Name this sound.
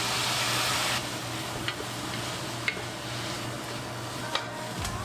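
frying pan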